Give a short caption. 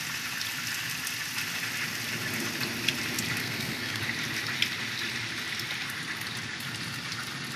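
Heavy rain falling steadily on waterlogged fields: a dense, even hiss flecked with the ticks of single drops.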